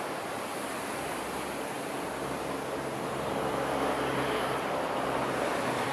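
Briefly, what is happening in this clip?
Surf breaking on the shore, a steady wash of noise.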